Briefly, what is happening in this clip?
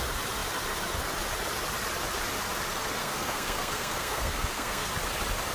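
Water spilling steadily over a small rock waterfall into a garden pond, with a continuous splashing rush.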